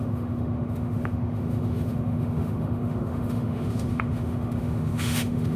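Hand stroking a lionhead rabbit's fur, a faint rustle over a steady low hum. Two short high chirps come through, and there is a brief hiss about five seconds in.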